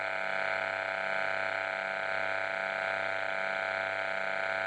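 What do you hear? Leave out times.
Electric rotary-vane AC vacuum pump running with its oil housing removed, giving a loud steady hum with a regular pulsing beat.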